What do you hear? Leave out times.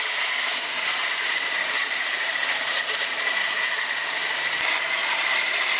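Dremel rotary tool with a flex-shaft handpiece running at high speed, a small burr grinding into wood: a steady high whine over a hiss of cutting.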